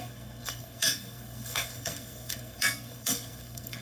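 A spatula stirring beef and onions in a stainless steel frying pan, knocking sharply against the pan about six times over a light sizzle of frying. A steady low hum runs underneath.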